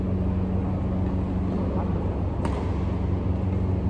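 A badminton racket strikes a shuttlecock once, a sharp crack a little past halfway, during a rally. Under it is a steady low hum from the indoor hall.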